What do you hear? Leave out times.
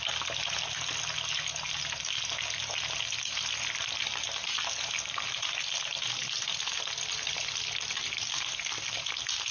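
Eggs frying in ghee in a pan, sizzling steadily with many small crackles, while a spoon stirs and breaks up the yolks in the pan.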